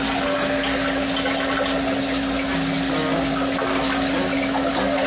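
Aquarium filtration running: a steady rush of circulating water with a constant low hum.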